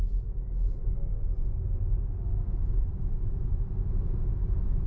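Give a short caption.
Cabin sound of a Volkswagen ID.5 Pro Performance electric car accelerating hard from about 40 to over 100 km/h. A steady road and tyre rumble runs throughout.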